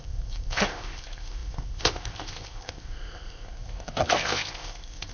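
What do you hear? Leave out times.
Water splashing and sloshing as hunters wade in waders and toss duck decoys onto shallow marsh water, with several uneven splashes.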